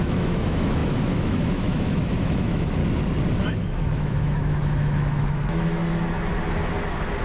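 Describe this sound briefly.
Supercharged 6.2-litre HEMI V8 of a modified six-speed manual Dodge Challenger Hellcat with catless mid-pipes, heard from inside the cabin while driving at highway speed.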